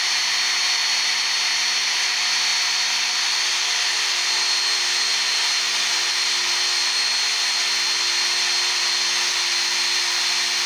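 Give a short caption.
Work Sharp Ken Onion Edition electric belt sharpener running steadily with a high whine, its abrasive belt grinding the steel of a chisel blade held against it.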